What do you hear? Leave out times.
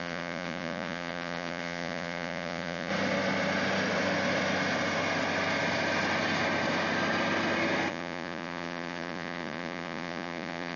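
Caterpillar crawler dozer's diesel engine running steadily as the dozer tracks over and packs chopped corn silage.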